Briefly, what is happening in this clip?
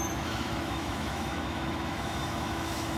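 Isumi Railway diesel railcar pulling slowly into the station and drawing to a stop, its diesel engine running steadily and getting gradually louder as it comes alongside.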